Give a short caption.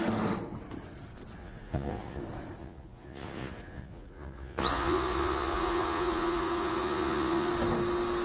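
Cordless drill driving screws into 2x4 wall framing to fasten a metal nest box.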